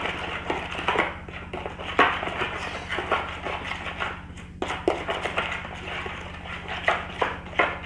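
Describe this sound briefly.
Metal spoon beating eggs and ground seasoning in a plastic bowl: quick, uneven clacking and scraping against the bowl.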